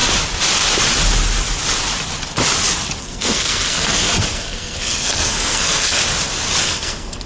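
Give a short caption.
Plastic trash bags rustling and crinkling as they are handled and shifted about in a dumpster, an uneven crackle with a few sharp knocks.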